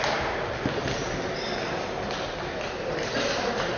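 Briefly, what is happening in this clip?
Table tennis balls clicking irregularly off bats and tables from several tables at once, over a steady background of voices in the hall.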